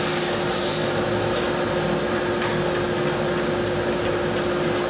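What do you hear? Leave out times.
Drilling machine running steadily, its bit cutting into a magnesium VW engine case to enlarge the stripped oil pressure switch hole oversize for a thread repair insert.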